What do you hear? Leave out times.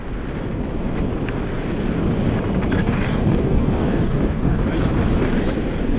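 Airflow buffeting the microphone of an action camera carried in flight on a tandem paraglider: loud, steady, low wind noise.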